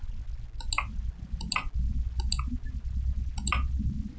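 Computer mouse left-button clicks, roughly one a second and some in quick pairs, as vertices are placed by Ctrl-clicking in Blender, over a low steady background rumble.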